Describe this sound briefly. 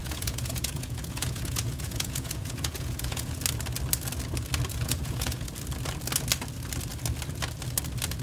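Burning lump charcoal crackling: many small, sharp, irregular pops and ticks, over a faint steady low hum.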